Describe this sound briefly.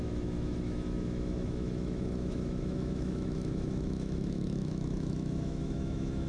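Vespa PX 150's single-cylinder two-stroke engine running through a DRC Victory racing exhaust, its pitch rising and falling slowly as the revs change.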